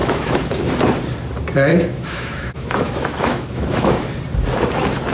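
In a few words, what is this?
martial arts practice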